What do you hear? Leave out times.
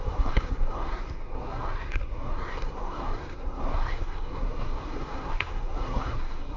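Skateboard wheels rolling on an asphalt pump track, the rolling noise swelling and fading in a steady rhythm as the rider pumps over the rollers, with a few sharp clicks.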